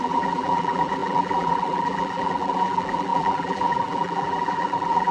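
Moore No. 2 jig borer running with its spindle turning, a steady whine.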